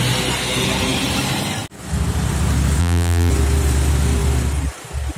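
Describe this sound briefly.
Road traffic: a flatbed semi-trailer truck rolling close past with a steady low rumble.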